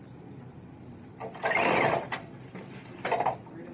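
A man making an engine noise with his mouth, a short buzzing burst about one and a half seconds in that rises and falls in pitch, with a briefer sound near the end.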